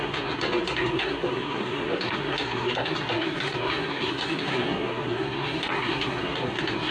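Metal spoon clinking against the inside of a glass mug as coffee is stirred: quick, irregular light clinks over a steady low hum.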